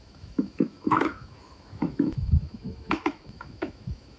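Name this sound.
swing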